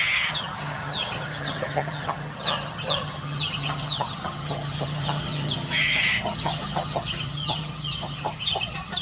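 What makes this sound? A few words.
myna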